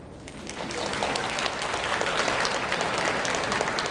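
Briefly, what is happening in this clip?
An audience applauding.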